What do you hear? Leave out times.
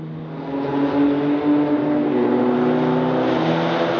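Classic racing cars' engines running hard on a circuit, the pitch climbing through each gear and dropping at the shifts, again and again.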